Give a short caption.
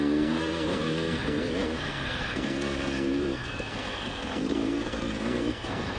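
2020 KTM XC-W 300 TPI two-stroke dirt bike engine revving up and down over and over as the throttle is worked on a trail ride, with a few sharp knocks.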